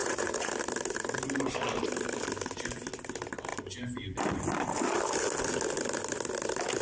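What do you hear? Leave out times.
Plastic salad spinner spinning with an unbalanced basket: a fast, continuous rattle that surges into louder bangs several times as the spinner jumps.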